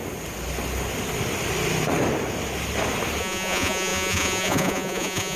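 Royal Peacock fan fountain firework spraying several jets of sparks with a steady rushing hiss. Three sharp cracks cut through it: about two seconds in, near five seconds and near the end.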